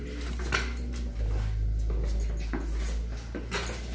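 Steady low electrical hum in a switchgear room, growing stronger about one and a half seconds in, with a few soft knocks and faint short whining tones.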